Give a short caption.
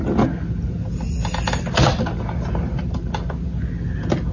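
Sizzix Big Shot die-cutting machine being hand-cranked.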